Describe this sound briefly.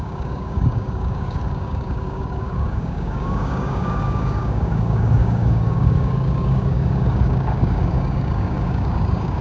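2019 Ram 3500 cab-and-chassis truck driving slowly.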